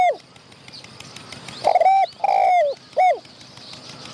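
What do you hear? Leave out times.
Spotted doves cooing.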